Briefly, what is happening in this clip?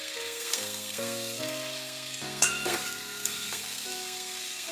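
Chicken pieces sizzling in hot mustard oil in a kadai.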